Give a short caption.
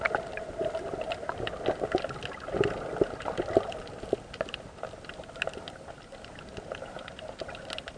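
Muffled underwater sound heard through a camera's waterproof housing: water moving against the housing with faint crackling.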